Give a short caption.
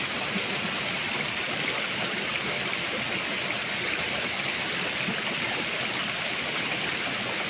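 Shallow rocky stream running steadily over stones, an even, unbroken rush of water.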